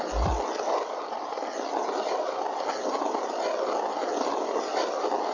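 Paintbrush bristles dragging across the painting surface in steady strokes: a continuous, close-up scratchy brushing that swells and eases with each stroke. A brief low thump comes less than half a second in.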